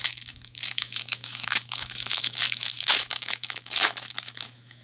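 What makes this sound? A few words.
card pack wrapper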